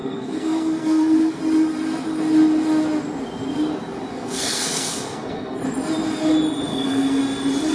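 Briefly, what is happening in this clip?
HŽPP class 7121 diesel railcar running slowly past, with a steady drone from its running gear and engine that grows louder as it comes close.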